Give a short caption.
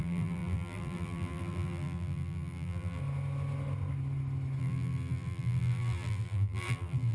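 Spec Miata's four-cylinder engine under racing load, heard from inside the stripped cockpit.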